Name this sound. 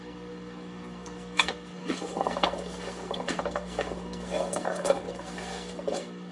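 slow cooker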